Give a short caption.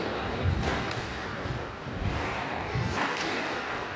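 Squash rally.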